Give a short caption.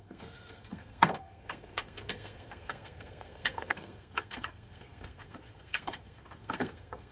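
Scattered metal clicks and clinks of a hood latch assembly being handled and seated against the radiator support.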